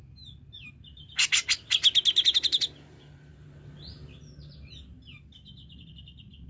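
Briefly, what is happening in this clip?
Grey-cheeked bulbul (cucak jenggot) calling.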